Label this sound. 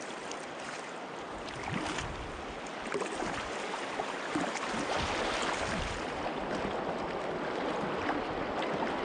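river rapids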